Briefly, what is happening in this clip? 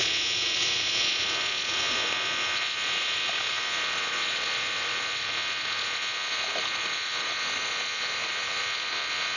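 AC TIG welding arc on quarter-inch aluminum with pure helium shielding, from a Lincoln Aspect 375: a steady electrical buzz made of many evenly spaced tones.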